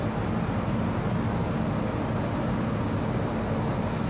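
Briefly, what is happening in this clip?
Steady whir and low hum of a rolled ice cream machine's refrigeration unit and fan.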